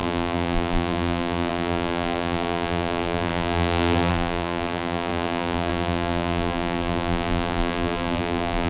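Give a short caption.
Chevy Silverado 1500's exhaust at the tailpipe, the engine idling steadily, running with a newly installed catalytic converter.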